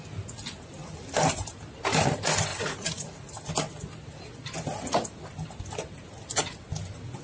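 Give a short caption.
Spoon clicking and scraping against a stainless-steel salad ring and bowl while spreading mayonnaise over a layer of chopped chicken: irregular light clicks and short scrapes, a few sharper knocks among them.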